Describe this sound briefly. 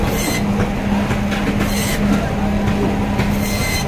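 Electric band saw running with a steady hum while its blade cuts through pangas fish pieces.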